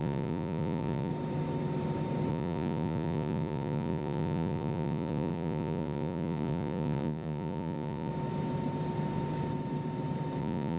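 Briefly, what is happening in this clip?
Steady cabin noise inside an Airbus A320-232 with its IAE V2500 engines running: a low rumble with two steady whine tones over it.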